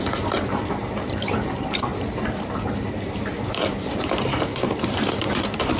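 Milk poured from a carton onto a raw egg in a ceramic plate: faint trickling and dripping, with scattered small ticks and a light knock about three and a half seconds in.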